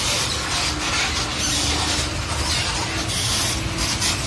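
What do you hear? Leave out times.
Auto-rickshaw ride noise from the passenger seat: a steady low rumble of the vehicle on the road under a rough, rushing rattle that comes and goes.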